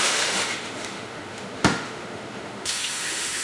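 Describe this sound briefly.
Water running from a tap into a sink in two spells.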